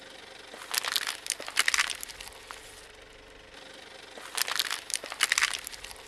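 Thin red plastic bowls cracking and crunching as a car tyre rolls over and flattens them. The crunching comes in two bursts, each a little over a second long, about half a second in and again near the end.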